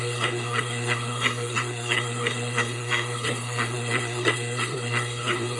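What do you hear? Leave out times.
Metal lathe running with a hand-ground form tool cutting an undercut groove in the turning workpiece.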